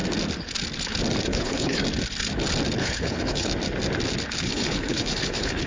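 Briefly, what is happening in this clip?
Wind buffeting the microphone while a bicycle rolls over a dirt trail, its tyres crunching along with light clicks and rattles from the bike.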